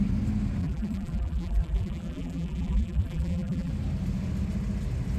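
Classic cars' engines running at low revs as the cars drive slowly past one after another, a steady low engine hum with no sharp revving.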